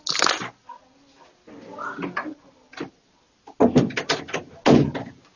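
A room door being closed: several clicks and knocks, then a louder knock about four and a half seconds in as it shuts.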